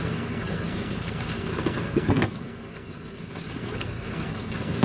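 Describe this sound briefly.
An engine running steadily with a thin high whine over it, broken by scattered sharp clicks and knocks.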